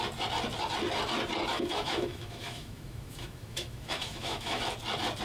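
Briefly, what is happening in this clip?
Hands rubbing and kneading salted chopped greens against a glazed clay bowl, in bouts of quick scratchy strokes with short pauses.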